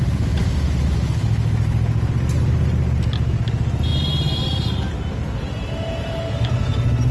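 Steady low rumble of a vehicle travelling on the road, with a brief high-pitched tone about three and a half seconds in.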